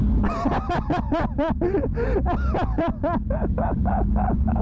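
A person laughing hard in a rapid run of short bursts, turning breathier near the end, over motorcycle engines idling.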